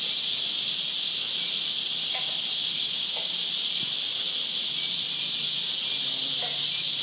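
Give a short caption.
Steady high-pitched chorus of insects.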